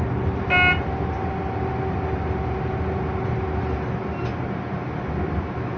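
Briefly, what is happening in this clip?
Running noise inside the cab of a class 139 electric locomotive: a steady rumble with a motor and gear whine that slowly falls in pitch as the train slows.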